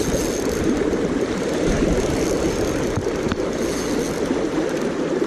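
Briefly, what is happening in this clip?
Creek water rushing steadily over a shallow riffle.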